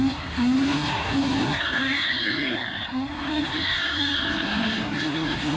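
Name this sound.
drift car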